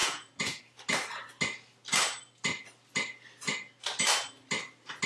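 A quick, irregular series of sharp clattering hits, roughly two a second, each dying away fast.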